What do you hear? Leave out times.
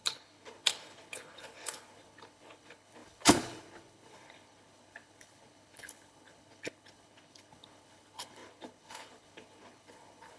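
A person chewing a mouthful of homemade brownie close to the microphone: soft, scattered clicks and crackles.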